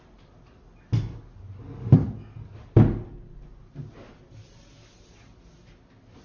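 Wooden table with metal hairpin legs being set down on a concrete floor: three solid thumps about a second apart, then a few lighter knocks as it is shifted into place.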